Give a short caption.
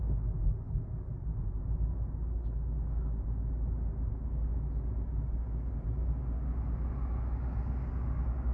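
Steady low road and engine rumble of a car driving, heard from inside the cabin.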